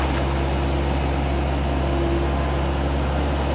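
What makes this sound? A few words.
excavator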